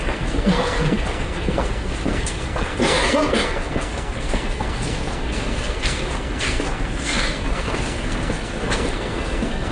Railway station hallways, Warszawa, Poland - (98 BI) Railway station hallways
Binaural recording of Central Warsaw railway station hallways with announcements at the end.
Recorded with Soundman OKM + Zoom H2n